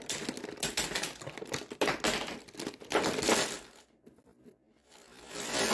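A heap of plastic lipstick and lip-gloss tubes rattling and clattering against one another in a plastic tub as it is shaken, in several surges with a short lull about three and a half seconds in.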